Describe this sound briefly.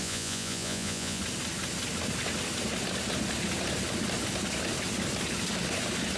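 Water and air rushing through the clear chamber of a milking system's milk meter during its wash cycle, a steady hiss over a low machine hum with scattered faint clicks.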